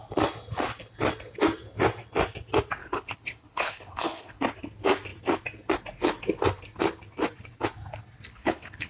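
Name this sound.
chewing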